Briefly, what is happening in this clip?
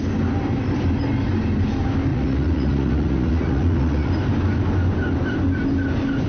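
Double-stack intermodal freight train's container well cars rolling past, the steady noise of steel wheels running on the rails.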